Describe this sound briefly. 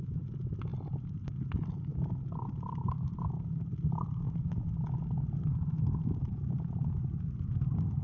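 Muffled underwater rumble from a camera held under the sea, with scattered clicks and scrapes.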